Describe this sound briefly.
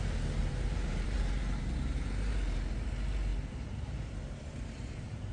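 City street traffic, mostly motor scooters running close by.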